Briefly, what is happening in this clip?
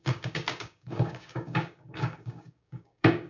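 A deck of cards being shuffled by hand: bursts of rapid card-edge flicks and slaps, with a couple of short pauses.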